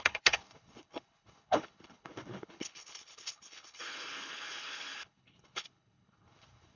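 Rapid runs of small clicks and taps from objects being handled, two sharp knocks, scattered rustling, then a steady hiss for about a second that stops abruptly, and a last click.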